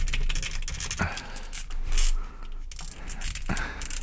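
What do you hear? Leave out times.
Small plastic action figure parts clicking, rattling and scraping under the hands as a head is pushed and twisted onto the figure's neck peg, in a run of close, irregular clicks.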